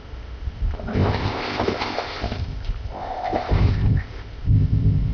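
Water sloshing and splashing around a kayak, with wind rustling on the microphone, growing louder about a second in. A brief falling tone sounds a little past halfway.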